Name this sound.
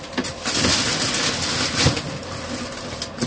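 newspaper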